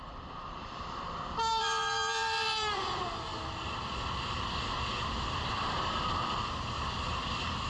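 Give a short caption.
TGV high-speed train running past with a steady rush of noise.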